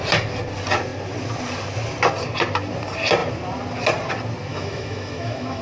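Kitchen knife paring the skin off a green papaya in downward strokes, the blade knocking on the cutting board at the end of each stroke. About eight sharp, irregular taps with faint scraping between them.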